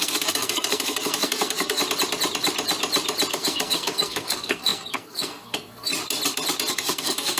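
Homemade two-cylinder compressed-air engine running fast on a bench stand, its exhaust puffing in a rapid, even rhythm over a steady air hiss. It slackens briefly twice about five seconds in, then picks up again, running at about the speed it needs for a good bicycle speed.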